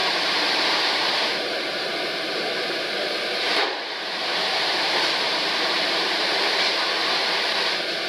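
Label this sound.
machinery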